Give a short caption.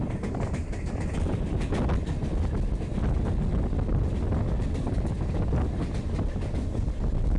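A train rolls steadily across a bridge with a continuous loud rumble, mixed with wind buffeting the microphone held out of the moving carriage.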